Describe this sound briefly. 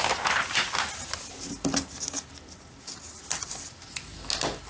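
Rustling and crinkling of a laptop's translucent protective paper wrap as it is peeled open and the laptop is lifted out, with a few light taps and clicks of handling against the packaging and desk.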